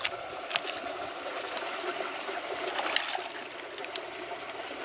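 River water running steadily, with a few short sharp clicks or knocks and a faint steady high-pitched whine above it.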